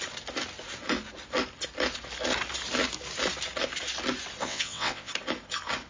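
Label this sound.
ice chewing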